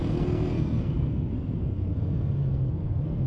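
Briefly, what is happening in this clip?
City street traffic: cars, taxis and a truck drive past with a steady low engine rumble.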